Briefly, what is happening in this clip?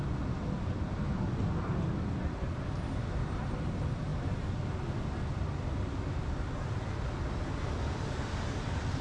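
Steady low rumble of a car driving through city streets: engine and tyre-on-road noise.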